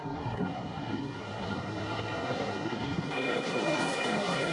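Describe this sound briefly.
Diesel-electric passenger locomotive, a Siemens Charger SC-44, sounding its multi-note air horn as it approaches.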